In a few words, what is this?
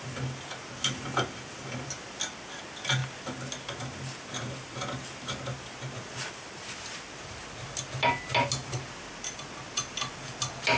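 hand tools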